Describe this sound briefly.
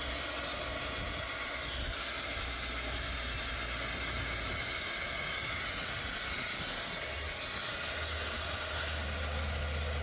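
Handheld electric heat gun running with a steady blowing hiss, aimed at a fabric artificial flower to melt its petals.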